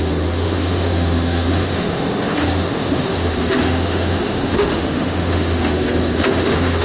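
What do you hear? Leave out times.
Diesel engines of a Volvo crawler excavator and a Tata dump truck running steadily, with a few sharp knocks and clatters as ore is dumped from the excavator's bucket into the truck's steel bed.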